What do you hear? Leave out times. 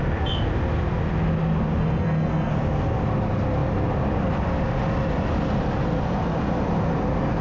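Steady riding noise from a Yamaha R15 motorcycle moving slowly through traffic: engine and road noise blend into one constant sound.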